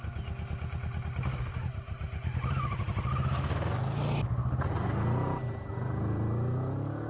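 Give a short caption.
Kawasaki Vulcan S 650 parallel-twin engine running with an even pulse.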